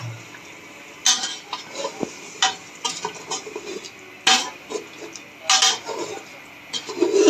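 A metal spoon stirring a pot of chicken and potato curry that has just had a glass of water added. The spoon clanks sharply against the pot about every second, at irregular intervals, with softer stirring sounds in between.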